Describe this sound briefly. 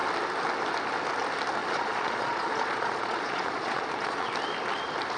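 A large audience applauding steadily.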